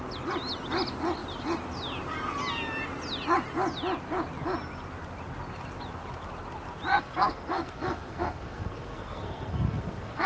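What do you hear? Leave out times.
Dogs barking in short runs of three or four barks, again and again, while birds chirp in quick falling notes.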